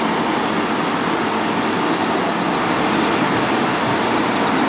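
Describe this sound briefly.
Steady road traffic noise from passing vehicles.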